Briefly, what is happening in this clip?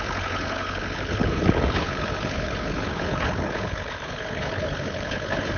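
IHI mini excavator's diesel engine running steadily as it digs, with repeated sharp knocks and clanks from the bucket and arm scraping up soil and stones.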